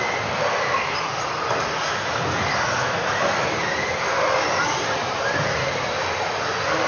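Several electric RC off-road buggies racing on a carpet track. Their motors whine in a steady wash of noise, rising and falling in pitch as the cars speed up and slow down, with echo from the hall.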